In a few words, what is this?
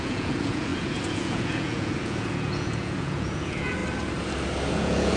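vehicle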